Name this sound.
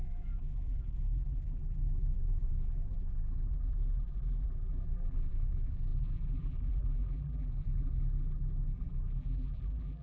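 rumble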